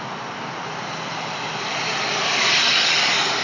Soundscapes > Urban
Every year there is an event where several thousand people ride their bicycles around the city. This is one of the locations I chose to record, on a downhill near a freeway with some construction and pressure washing so there are various other sounds as well.